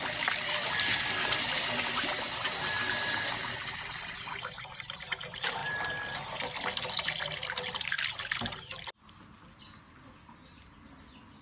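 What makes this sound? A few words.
water tap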